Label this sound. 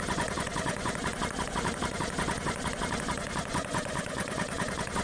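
model engine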